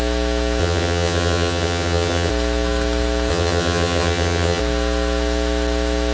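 Steady electrical mains hum: a low buzz made of a stack of even, unchanging tones that holds at one level throughout, with no speech over it.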